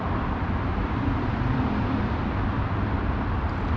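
Steady background hum of road traffic, a continuous low rumble with no distinct events.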